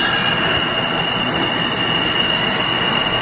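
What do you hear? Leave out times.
Eight-car R160A subway train running along an underground station platform: a steady rumble from the train with high-pitched squealing tones over it.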